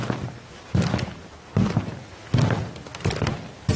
Sound effects > Human sounds and actions
footsteps Logellou1
Footsteps on a wooden floor in the "Paranthoën" big room of the Logelloù artistic center, Penvénan, Bretagne. "Normal" pace, heavy leather shoes. Mono recording, MKH50 / Zoom F8.
feet, footsteps, logellou, parquet, shoes, steps, walk, walking, wood, wooden-floor